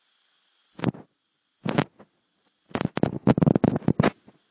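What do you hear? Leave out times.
Handling noise on a phone's microphone: three groups of short, muffled rubbing and bumping.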